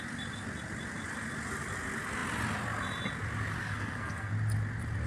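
A motor vehicle's engine running, a low steady hum that comes in about halfway through and grows louder, over general outdoor traffic noise.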